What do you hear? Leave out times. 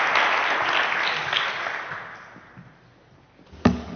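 Audience applauding.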